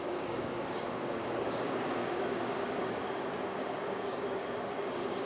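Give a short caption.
Loud steady machinery noise from a grain elevator plant.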